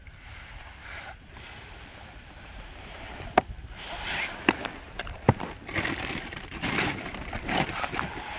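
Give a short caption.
Handling noise from a small caught fish taken off the line over an ice hole.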